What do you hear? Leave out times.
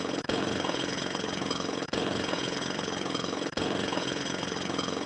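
Jackhammer hammering steadily and rapidly.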